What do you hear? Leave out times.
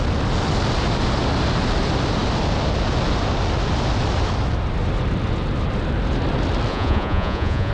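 Steady, loud wind noise buffeting a helmet camera's microphone as a skydiver descends under an open parachute canopy.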